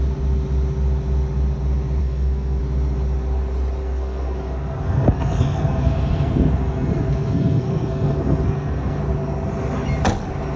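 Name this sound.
excavator engine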